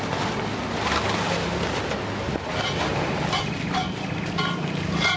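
Rustling of plastic wrapping and a foil camping mat as gear is unpacked, over a steady wind-like hiss, with a few light clicks and knocks from a metal folding table frame being opened in the second half.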